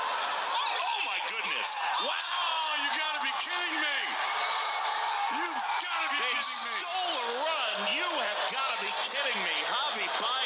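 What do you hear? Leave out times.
Baseball stadium crowd: many overlapping voices shouting and cheering as a continuous loud din.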